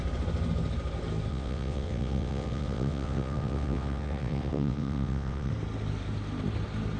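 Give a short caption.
Motorboat engine running with wind and water noise.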